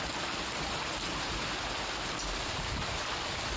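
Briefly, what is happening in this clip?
Steady light rain falling and splashing on pavement and puddles.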